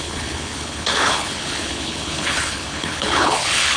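A spatula scraping through thick, drying shrimp paste and against the metal of a wok as it is stirred, in a few sweeping strokes. It knocks sharply on the wok about a second in and again near the three-second mark.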